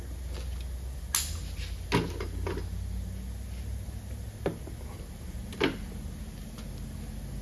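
A few sharp clicks and knocks, about five spread over several seconds, from the adhesive applicator gun being handled and pulled away from the repair. Under them runs a steady low rumble.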